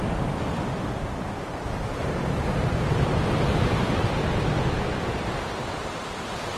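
Ocean surf breaking and washing over a rocky shore: a loud, steady rush that swells and eases.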